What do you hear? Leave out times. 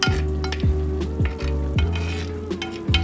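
Metal spoon scraping and stirring in a clay cooking pot, with short repeated scrapes and clicks, while the fish and coconut mixture sizzles as its liquid cooks down. A steady low hum runs underneath.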